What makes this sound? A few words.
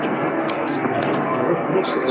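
bird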